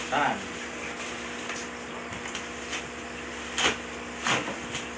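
Black plastic wrapping rustling and crinkling as a parcel is handled and opened, with a couple of sharp crackles about four seconds in.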